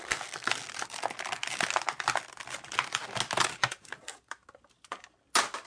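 Stiff clear plastic blister packaging being cracked and pried open by hand: a dense run of crackling and snapping plastic for about four seconds, then a few scattered clicks and one sharp crack near the end.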